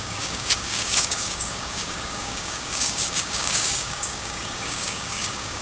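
Outdoor background with a faint, short, high-pitched chirp every couple of seconds, and rustling from a gloved hand handling a small object, thickest about three seconds in.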